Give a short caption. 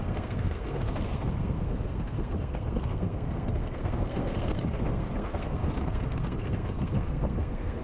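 Heavy wind buffeting a bike-mounted or helmet camera microphone during a fast mountain-bike descent, with many short clicks and rattles from the bike and tyres over rough trail.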